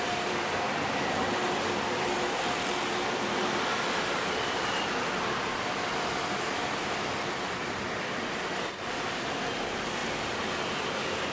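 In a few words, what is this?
background noise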